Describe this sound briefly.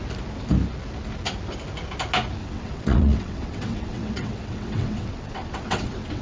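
Small screwdriver turning screws into a stepper motor's 3D-printed mount: scattered light clicks and ticks of the tool and screws.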